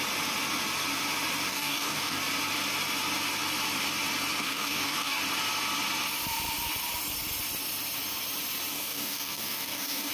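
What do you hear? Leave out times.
Large band sawmill running steadily.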